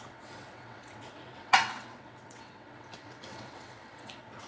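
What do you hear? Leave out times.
Eating by hand from a foil tray: the aluminium foil crinkles and rustles as chicken and rice are picked out. A few sharp metal clinks come from the spoon in the tray, with small mouth and finger-licking clicks in between.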